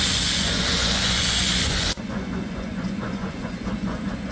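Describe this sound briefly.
Steam locomotive letting off steam with a loud, steady hiss.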